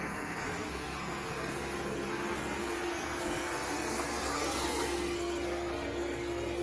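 Massey Ferguson 6712 125 hp tractor's diesel engine running steadily as the tractor crawls along in creeper gear, with one steady tone held over the engine noise.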